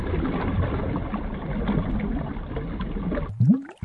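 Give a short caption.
Water sounds from nature footage.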